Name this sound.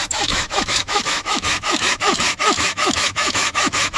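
saw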